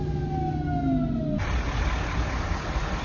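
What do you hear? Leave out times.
Street ambience in several short cuts of traffic noise.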